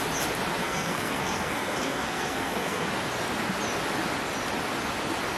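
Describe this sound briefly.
Forest ambience: a steady hiss.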